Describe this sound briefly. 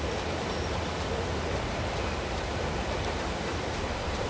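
Steady rushing outdoor noise with an uneven low rumble underneath, holding at one level throughout.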